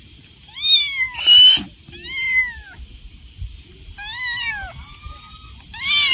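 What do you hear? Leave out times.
Several young tabby kittens meowing over and over: short, high-pitched cries that rise and fall in pitch, sometimes overlapping one another.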